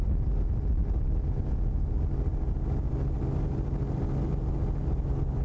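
Steady, loud engine drone with a constant low hum.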